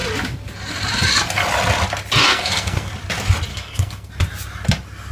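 Toy Audi R8 remote-control car's small electric motor whirring and falling in pitch at the start, then scrapes and a series of knocks and thumps on the wooden floor, the loudest a little before the end.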